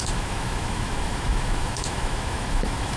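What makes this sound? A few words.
computer mouse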